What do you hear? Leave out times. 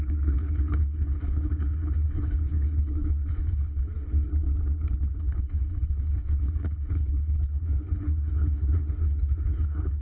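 Wind buffeting a GoPro Hero 3 camera in its housing on a moving mountain bike, a steady deep rumble, with frequent clicks and rattles as the bike and camera jolt over a rough dirt trail.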